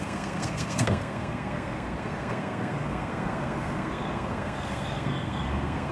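Raccoon rummaging in a lined trash can: a few clicks and rustles, then a sharp knock about a second in as it scrambles out, over a steady low background hum of distant traffic.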